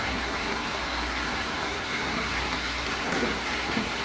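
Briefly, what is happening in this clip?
Pork hocks deep-frying in oil: a faint crackle with a few small pops.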